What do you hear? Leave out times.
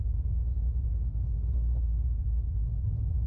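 Old-body-style pickup truck's engine and exhaust, a steady deep rumble inside the cab while it is driven along at low speed.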